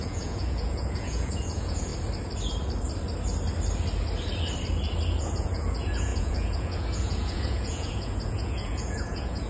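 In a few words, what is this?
insects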